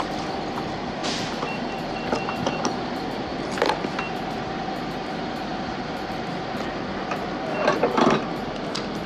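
Petrol pump being set up for fuelling over a steady hum: a quick run of about five short high beeps about one and a half seconds in, one more beep a little later, and a few clicks and clatters as the fuel nozzle is handled and put into the motorcycle's tank.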